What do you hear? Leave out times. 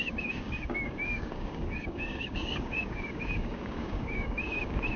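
Electric mountain bike riding down a rough trail: steady rattling and wind noise, with short, high whistling squeals repeating throughout.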